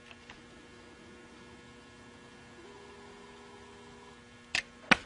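Steady electrical mains hum, with an extra, slightly higher tone joining for about a second and a half past the middle. Two sharp clicks come near the end.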